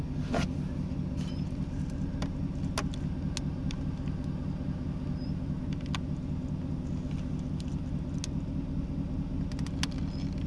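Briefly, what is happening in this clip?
Vehicle engine idling steadily with a low hum.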